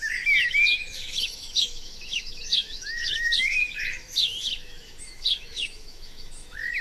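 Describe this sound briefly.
Garden birdsong: several small birds singing and chirping, a steady stream of short, high, sliding notes and trills.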